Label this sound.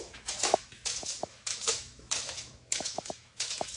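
lizard claws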